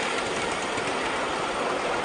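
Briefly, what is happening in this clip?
Ride-on miniature railway train rolling over rail across a steel truss bridge: a steady rumble of wheels on track with a light clatter of rail joints.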